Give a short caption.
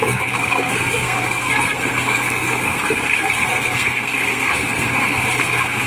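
Mobile corn sheller running steadily under load as unhusked cobs are fed in and shelled. Its engine and threshing drum make a loud, even drone.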